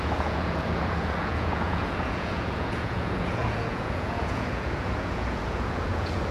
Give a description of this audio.
Zuidplein, a "public" plaza in the Zuidas business district of Amsterdam. voices, birds, distant traffic. Binaural recording